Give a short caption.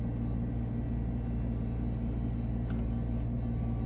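Komatsu PC16 mini excavator's diesel engine running steadily under hydraulic load while the snow plow blade pushes wood chips.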